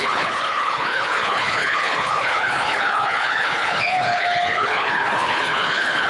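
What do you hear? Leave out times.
A crowd of children shouting and cheering, many high voices overlapping at a steady level.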